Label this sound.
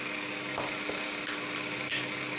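rotary tool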